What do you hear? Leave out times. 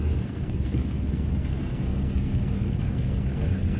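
Steady road and engine noise inside a moving car's cabin: a low rumble with tyre hiss from the wet, rain-covered highway.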